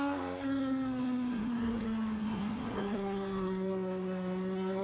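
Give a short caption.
Legends race car's motorcycle engine heard from inside the cockpit, running at racing speed on a dirt oval. The engine note climbs gradually along each straight.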